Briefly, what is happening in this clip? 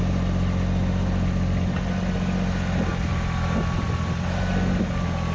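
Kubota BX25 compact tractor's three-cylinder diesel engine running steadily close by while its front loader carries and lowers a heavy wooden beam.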